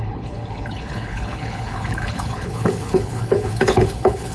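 Water poured from a bowl into an electric cooking pot, with a steady low hum, then a wooden spoon stirring and knocking against the pot about six times in the last two seconds.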